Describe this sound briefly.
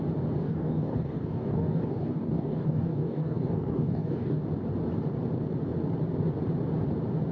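Steady cabin noise inside an Airbus A350-900 in flight: the even, low rumble of its Rolls-Royce Trent XWB engines and the airflow past the fuselage, with a constant low hum.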